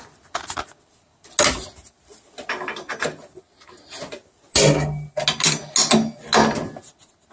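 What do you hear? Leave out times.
A metal wrench clicking and clinking on the nuts of a circulator pump's flange as they are tightened, in irregular runs of sharp clicks with short pauses between.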